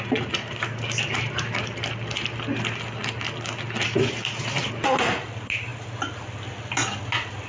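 Steel ladle scraping and clinking against a wok-shaped pan while stirring a thick masala paste as it cooks, with irregular sharp knocks. A steady low hum runs underneath.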